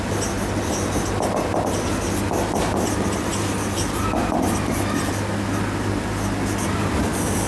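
Marker pen writing on a whiteboard: faint short squeaks and taps in small clusters as the letters are drawn.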